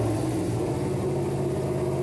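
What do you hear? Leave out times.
The 5.3-litre all-aluminium L33 V8 idling steadily.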